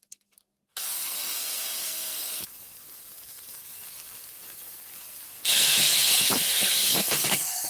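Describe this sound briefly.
Angle grinder with a cut-off disc cutting through 10mm steel plate clamped in a vise, in several loud stretches that start and stop abruptly. Between the cuts there are sharp metal knocks and clanks.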